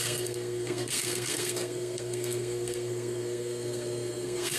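Juki industrial sewing machine stitching a bartack across the corner of a pocket to keep it from shifting. It runs in short bursts, near the start, around the first second and again near the end, over the steady hum of its motor.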